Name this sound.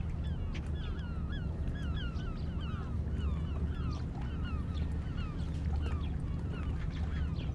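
birds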